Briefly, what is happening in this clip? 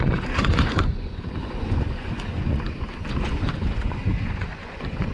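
Mountain bike riding down a rocky trail: tyres crunching over loose rock and dirt, with the bike rattling and knocking over the rocks and a steady rumble of wind on the microphone.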